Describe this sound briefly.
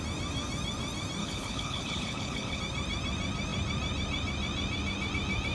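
Class 444 Desiro electric multiple unit accelerating away from the platform: a whine of several gliding electric traction tones over the rumble of wheels on rail, growing louder.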